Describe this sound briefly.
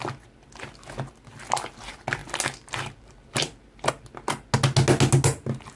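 Soft, wet liquid slime squeezed and pressed by hand, giving irregular sticky clicks and pops as air pockets burst.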